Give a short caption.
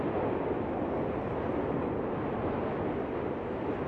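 Continuous, dense rushing noise from the erupting volcano and its lava flow.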